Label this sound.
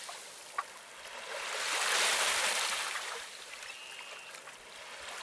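waves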